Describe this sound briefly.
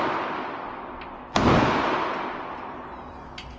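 Pistol fired slowly at an indoor range.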